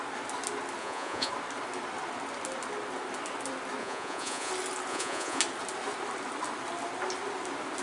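Potato patty (aloo tikki) shallow-frying in a little oil on a hot griddle (tava): a steady sizzle with scattered sharp pops, the loudest a little past halfway.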